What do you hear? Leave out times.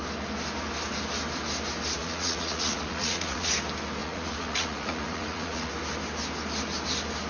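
Kitchen knife scraping the spines off blowfish (fugu) skin in many short, irregular rasping strokes.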